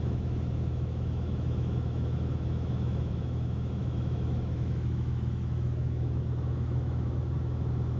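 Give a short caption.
Engine and propeller of a light single-engine propeller plane droning steadily in cruise, heard from inside the cabin.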